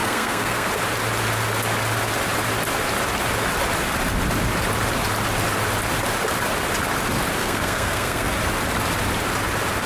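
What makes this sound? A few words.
rain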